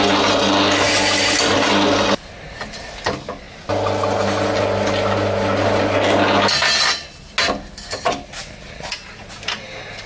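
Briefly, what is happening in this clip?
Pedestal drill driving a 30 mm hole saw through steel rectangular hollow section: the saw teeth cutting the steel over the drill motor's steady low hum. The cutting comes in several stretches, with short quieter pauses between them.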